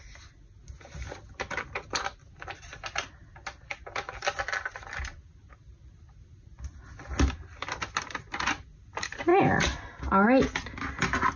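Soft rustles and small clicks of hands handling stickers and paper on a planner page, with one sharper tap about seven seconds in. A voice murmurs without clear words near the end.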